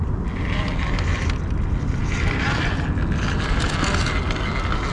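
Electric RC rock crawler (Vanquish VS4-10) whirring through its drivetrain as its tyres scrape and tick over granite while it climbs, louder in the middle. Wind rumbles on the microphone underneath.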